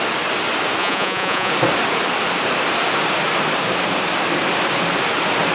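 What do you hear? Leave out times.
Heavy rain falling steadily, a loud even hiss.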